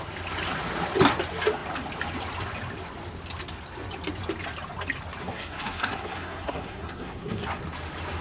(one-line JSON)
{"title": "Rockport, MA, USA - Inside the Jetty", "date": "2012-05-26 15:05:00", "description": "I took a slight risk and placed my microphone recorder inside the rocks of the Jetty a little closer to the water. I didn't want to leave it for long.", "latitude": "42.66", "longitude": "-70.61", "altitude": "2", "timezone": "America/New_York"}